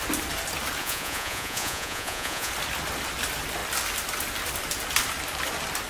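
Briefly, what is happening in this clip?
Steady rain falling: an even hiss with many separate drops ticking through it.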